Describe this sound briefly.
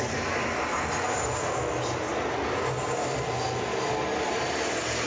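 Test Track SIM car running along its track: a steady, loud rumble of the ride vehicle rolling and running, heard from a rider's seat.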